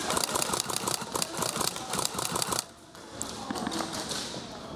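Airsoft electric guns firing on full auto: a fast rattle of shots for about three seconds that breaks off, followed by a few scattered shots near the end.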